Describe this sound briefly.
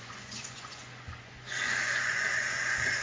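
Water running from a kitchen faucet into a stainless steel sink while a sponge is rinsed under the stream.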